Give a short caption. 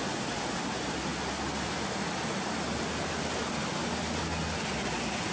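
Steady rushing of the Sapta Koshi river in flood, its muddy water churning through and below the barrage at danger level.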